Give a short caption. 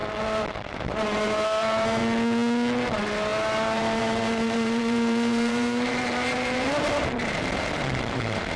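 Race car engine running hard on track, its pitch climbing and dropping repeatedly through gear changes and lifts, with brief breaks where the throttle comes off.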